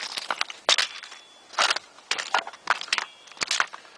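Footsteps crunching and scraping on loose, flat shale scree as a hiker walks downhill, in uneven steps with small rocks shifting underfoot.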